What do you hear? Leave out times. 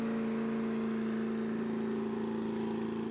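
Murray push mower with its 1978-era Briggs & Stratton single-cylinder engine running steadily and evenly, a strong unbroken hum. The owner calls the engine a great runner.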